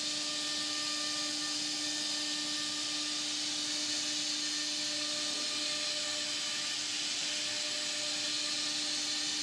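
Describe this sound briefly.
Holztek CNC-2500A horizontal CNC drilling machine running: a loud, steady whirring hiss over a constant hum, with fainter higher whines coming and going, as the drilling head travels along the panel.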